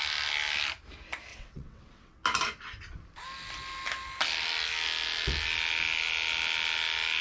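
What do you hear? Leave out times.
Light repeated strokes of a slicker brush through a dog's coat.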